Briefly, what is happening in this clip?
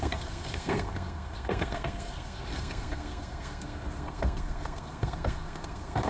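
Light knocks and taps of a plastic-framed cabin air filter being handled and pushed down into its housing.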